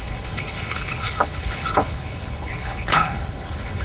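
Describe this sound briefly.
Meat cleaver chopping pork ribs on a thick wooden chopping block.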